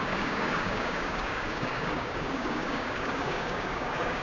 Pink Floyd Bay, Notia Rodos, Griechenland - Waves on the rocks at Pink Floyd Bay, Rhodos
Waves on the rocky shore. The bay is called Pink Floyd Bay by the locals. Some said it is because of the bizarre rock formations that resemble a picture on one of the bands Record sleeves, other rumours say that the band actually had some jam sessions on the beach. While probably none of this is true, the place still ist surely beautiful.Binaural recording. Artificial head microphone set up in the windshade of a rockstack about 5 Meters away from the waterline. Microphone facing east.Recorded with a Sound Devices 702 field recorder and a modified Crown - SASS setup incorporating two Sennheiser mkh 20 microphones.
Αποκεντρωμένη Διοίκηση Αιγαίου, Ελλάς